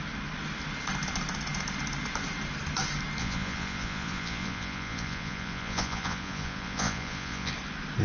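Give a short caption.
Soft typing on a computer keyboard: light key clicks at an uneven pace.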